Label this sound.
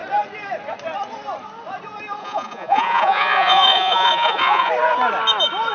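shouting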